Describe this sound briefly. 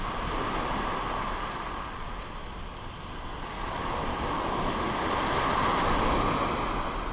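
Small surf washing up the beach around the feet.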